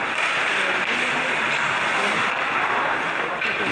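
Ice hockey play: a steady scrape of skates on the ice, with several sharp clacks of sticks and puck.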